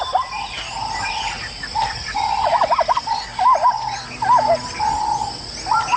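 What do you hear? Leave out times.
Wild animal calls: many short, arching calls in quick clusters of two to five, over a steady high-pitched insect drone.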